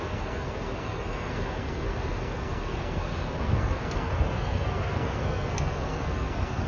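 Street traffic with buses and cars running close by: a steady low rumble that swells a little near the end.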